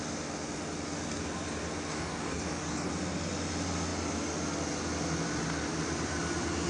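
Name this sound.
paver engine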